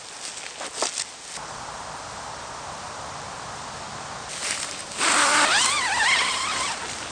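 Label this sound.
tent zipper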